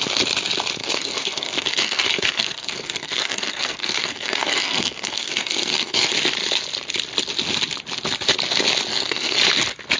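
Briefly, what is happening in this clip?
Clear plastic wrapping crinkling and rustling as it is handled around a packaged model tram, with many small crackles.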